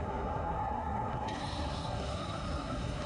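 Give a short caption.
Twin-engine jet airliner at takeoff thrust as it lifts off and climbs away: a steady low rumble with several steady whining engine tones over it.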